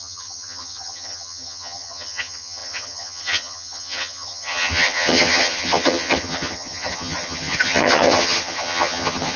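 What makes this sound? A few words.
insects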